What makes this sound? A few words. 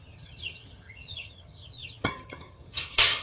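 chicken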